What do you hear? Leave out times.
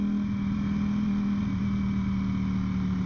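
A motorcycle engine runs at a steady, unchanging pitch with road and wind noise.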